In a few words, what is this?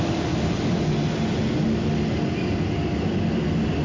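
train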